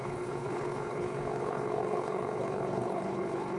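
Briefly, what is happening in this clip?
A few scattered clicks and taps.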